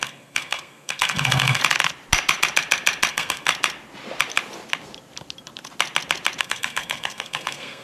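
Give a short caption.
Mechanical keyboard typed on fast: lubed linear switches made of Novelkeys Cream POM housings with long-pole Kailh Red stems, bottoming out, in an aluminium-plate KMG TKL with GMK keycaps. The keystrokes come in quick runs broken by short pauses.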